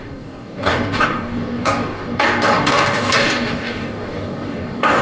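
Stainless-steel tray clattering and knocking as it is slid onto the rack of a high-pressure steam oven, a quick run of metal knocks. Near the end comes a louder, longer rattle as the oven's round door is swung shut.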